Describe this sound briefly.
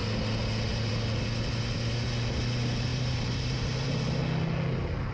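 LLY Duramax 6.6 L V8 turbodiesel running under way, heard right at the exhaust tip with road and wind rush.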